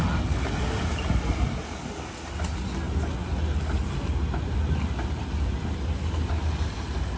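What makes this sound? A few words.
boat engine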